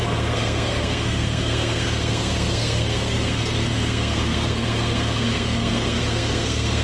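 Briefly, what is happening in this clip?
Cat 340D2 L hydraulic excavator working: its diesel engine runs steadily under load, with a whine that rises and falls as the boom and bucket move.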